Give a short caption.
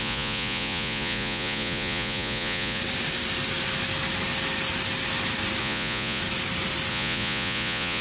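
Maize flour milling machinery running: a steady rush of machine and air noise with a constant whine.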